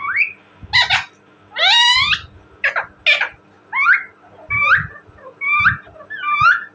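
Indian ringneck parakeet calling: a string of about a dozen short, high calls, many rising in pitch, with short gaps between them. A longer call comes about one and a half seconds in.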